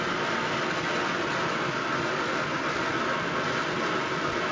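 Homemade Babington-style waste oil burner running vertically: a steady rush of compressed air and burning atomized oil at the nozzle.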